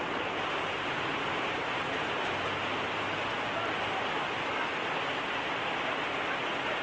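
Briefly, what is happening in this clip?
Heavy rain pouring onto a paved road and its surroundings, a dense, steady hiss.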